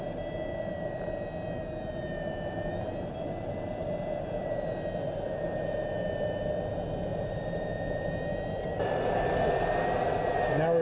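The tow plane's engine runs steadily ahead of a glider under aerotow, with air rushing past the canopy. The sound shifts about nine seconds in, and a voice starts near the end.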